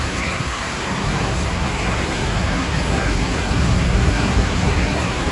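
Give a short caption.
Heavy rain falling steadily as a dense hiss that slowly grows louder.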